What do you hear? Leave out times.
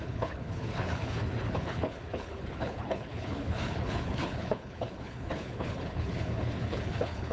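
Loaded freight wagons of a limestone train rolling past at close range: a steady heavy rumble with the rhythmic clickety-clack of wheels over the rail joints.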